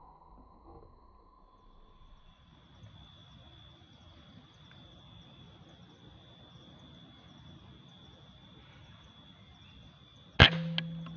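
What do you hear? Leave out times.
Two shots from a PCP air rifle, each a sharp crack with a short ring after it.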